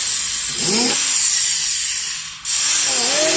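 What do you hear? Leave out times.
Rotary handpiece with a small burr grinding texture into the silver collar of a wooden spoon handle, its whine rising and falling in pitch several times as it works.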